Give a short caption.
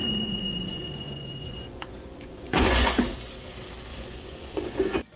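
Insignia 3.2 L analog air fryer running with its fan humming.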